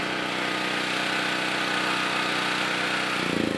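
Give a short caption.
Generac open-frame portable generator engine running steadily under its loud exhaust.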